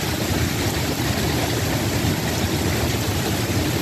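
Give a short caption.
Steady rain falling, an even, unbroken hiss with no thunder claps in it.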